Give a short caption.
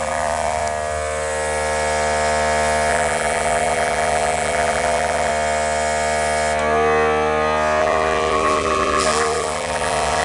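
A small electric motor humming steadily.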